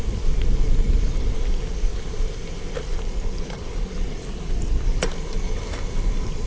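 Wind buffeting the microphone in a fluctuating low rumble, with a few faint clicks about two and a half, four and a half and five and a half seconds in.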